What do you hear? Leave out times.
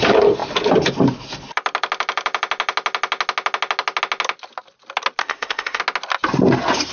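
Plumbing tools and pipe fittings being handled under a floor: irregular clicks, knocks and clatter.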